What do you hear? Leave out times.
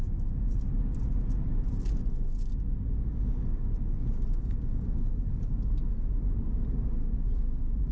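Steady low rumble of a Hyundai car driving at highway speed, heard from inside the cabin.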